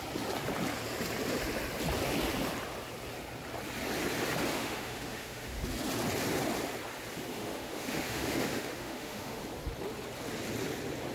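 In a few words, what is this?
waves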